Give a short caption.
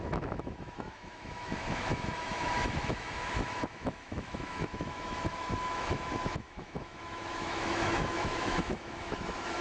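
Passenger train running, heard from an open coach window: rumble of wheels on the track and wind on the microphone.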